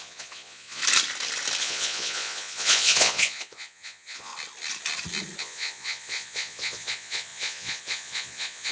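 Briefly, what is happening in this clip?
Battery-powered Thomas & Friends toy engines running on plastic track, pushing nose to nose.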